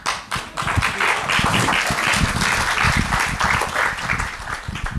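Audience applauding: many hands clapping, swelling within the first second, holding steady, then thinning out near the end.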